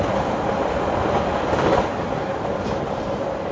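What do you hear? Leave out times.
Running noise inside a moving Berner Oberland Bahn electric train: a steady rumble of wheels on rail with a faint steady hum.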